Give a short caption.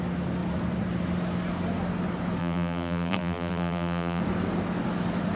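Road traffic queuing and creeping past.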